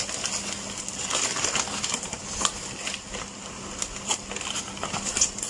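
Packing paper and newspaper crinkling in quiet, irregular crackles as they are pulled open by hand from around a potted cactus.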